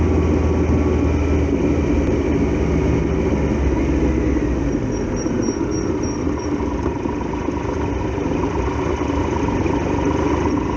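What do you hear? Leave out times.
Triumph Tiger Explorer XRx motorcycle engine running under steady wind rush while the bike rides and slows to a stop.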